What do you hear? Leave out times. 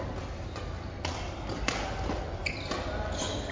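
Badminton rackets striking a shuttlecock in rallies.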